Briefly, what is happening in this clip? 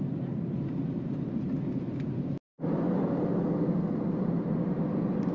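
Steady drone of an Airbus A320neo in flight as heard inside the cabin: engine hum and airflow noise with a low steady hum.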